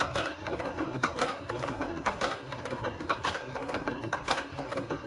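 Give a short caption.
Hollow-bead making machine running as it forms beads from a metal tube.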